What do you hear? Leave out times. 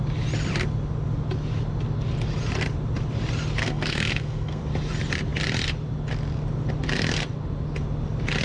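A steady low machine drone throughout, typical of a tire-service truck's engine or compressor running.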